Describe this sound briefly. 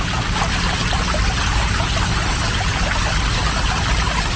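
Fountain water splashing steadily, a low dome-shaped jet welling up and falling back onto the metal grate over its basin, with a steady low rumble underneath.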